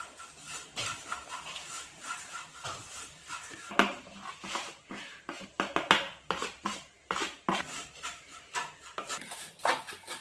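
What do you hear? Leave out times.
Slotted wooden spatula scraping and tapping against a nonstick pot as grated coconut is stirred while it dry-roasts to brown. The scrapes and taps come quickly and irregularly.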